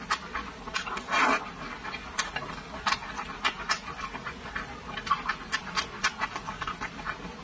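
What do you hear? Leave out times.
Close-miked eating of braised pork ribs and wide noodles: wet chewing and lip smacks as many short, irregular clicks.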